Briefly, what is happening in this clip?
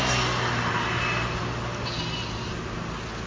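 Grazing flock bleating.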